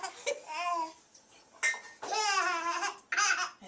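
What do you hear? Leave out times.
A baby laughing in several bursts during a game of peek-a-boo, with women laughing along.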